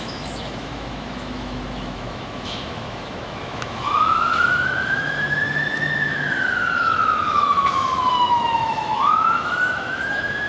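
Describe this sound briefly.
An emergency-vehicle siren wailing.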